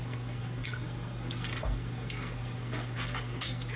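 Person chewing fried chicken, with scattered short crackles and a soft low thump just under two seconds in, over a steady low hum.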